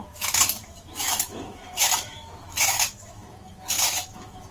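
Hand vegetable peeler scraping the skin off a raw beetroot: about seven short scraping strokes, a little under a second apart.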